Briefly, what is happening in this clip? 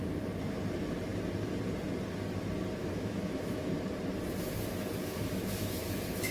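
Steady low mechanical hum of a kitchen fan running.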